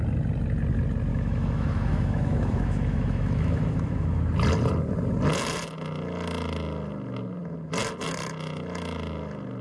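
Ram 1500's 5.7 L Hemi V8 revving through a 2.5-inch true dual exhaust with no X-pipe. It is held high and loud for about five seconds, then blipped sharply a couple of times, the pitch sliding back down as it settles toward idle.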